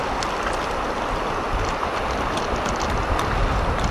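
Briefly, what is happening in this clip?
Steady rush of a shallow, fast-flowing river.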